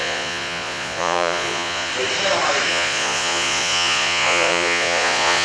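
EF200 electric freight locomotive rolling slowly toward the listener at the head of a container train: a steady hissing rumble of wheels and traction equipment that grows louder toward the end.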